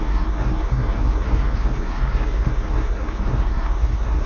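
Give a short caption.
Airbus H125 (AS350 Écureuil) helicopter in flight, heard from inside the cockpit: the turbine and rotor run steadily and loudly, with a heavy low rumble from the rotor.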